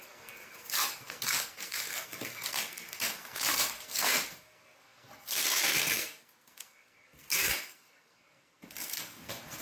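Plastic wrapping and tape being cut with scissors and torn off a box, crinkling and ripping in a series of short bursts, with one longer rip about six seconds in.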